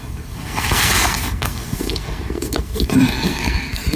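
Crinkling and rustling of a large diamond painting canvas and its plastic cover film being handled and spread out, with a few sharp clicks and crackles.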